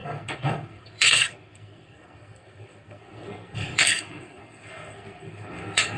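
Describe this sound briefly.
Steel spoon scooping macaroni from a stainless steel bowl, clinking and scraping against the metal.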